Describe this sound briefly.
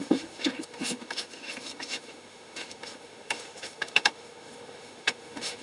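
Black nylon slotted spatula stirring and scraping through mushrooms in Marsala wine sauce in a nonstick frying pan, with scattered light scrapes and clicks. It is deglazing the pan, working the browned bits loose from the bottom.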